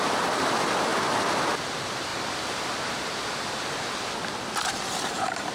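Steady rushing of a stream or small waterfall that cuts off abruptly after about two seconds. Quieter forest ambience follows, with a few short sharp flaps and rustles of a heavy canvas tarp being handled near the end.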